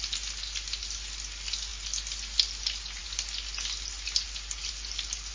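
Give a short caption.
Potato noodles and cornflake-coated sausages sizzling and crackling in hot oil in a frying pan.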